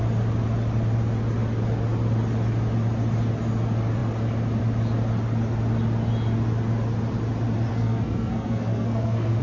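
Steady low mechanical hum in a subway station, a constant deep drone with a fainter higher tone over it and no change in level.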